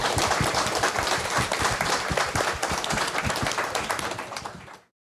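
Audience applauding, a dense patter of many hands clapping that fades a little and then cuts off abruptly just over four and a half seconds in.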